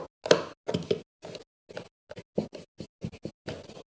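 A run of short, irregular knocks, taps and scrapes as a GFCI outlet and its mounting screws are handled and lined up against an electrical box.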